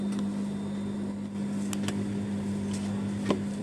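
A few light metallic clicks as the needle bar and rotary hook of a high-speed industrial sewing machine are turned and set by hand, over a steady low electric hum.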